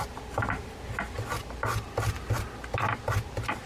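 A stiff brush scrubbing across the teeth of a D.A.M. Quick 441N spinning reel's main gear, a string of short, uneven scratchy strokes. It is scouring out old dried grease and dirt packed between the teeth.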